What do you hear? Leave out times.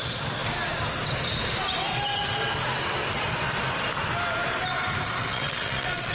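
Basketball bouncing on a hardwood court during live play, with players' voices calling out across a large, echoing sports hall over a steady low hall rumble.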